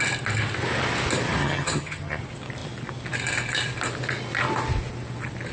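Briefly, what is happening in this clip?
Toy poodle eating dry kibble from a plastic bowl: faint, scattered crunching and small clicks of pellets against the bowl.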